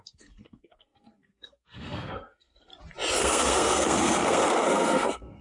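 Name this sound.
noodle slurping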